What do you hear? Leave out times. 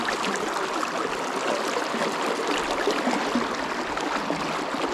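River water rushing and rippling just below the microphone: a steady, even wash of flowing current.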